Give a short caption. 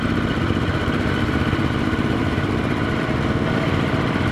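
Single-cylinder diesel engines of two-wheel walking tractors running steadily while pulling loaded trailers.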